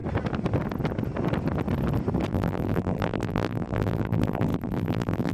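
Wind buffeting the microphone at the open cab window of a moving diesel locomotive, over the locomotive's steady running noise.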